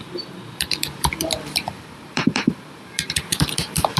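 Typing on a computer keyboard: irregular keystroke clicks in short runs, starting just under a second in.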